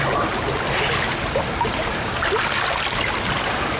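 Shallow creek water running and trickling over stones, with a louder splash of water about two and a half seconds in as a dead salmon is handled in the shallows.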